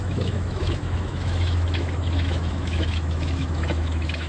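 Spring water flowing continuously, a loud, steady rush and splash of running water.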